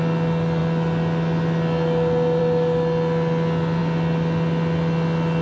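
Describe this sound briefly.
A steady machine hum: a strong low drone with several higher steady tones over a hiss.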